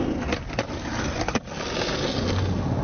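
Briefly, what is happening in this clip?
Skateboard wheels rolling on concrete, a steady grinding rumble broken again and again by sharp clacks of the board popping and slapping down as skaters do tricks.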